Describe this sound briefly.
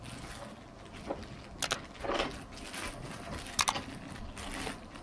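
Handling noises.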